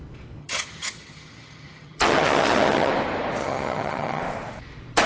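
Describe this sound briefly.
An AK-47 rifle fired on full automatic at a glass shield, in two long bursts of rapid gunfire.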